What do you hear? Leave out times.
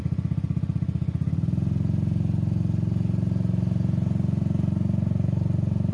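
Yamaha NMAX scooter's single-cylinder engine starting up suddenly and running steadily while it pulls away at low speed.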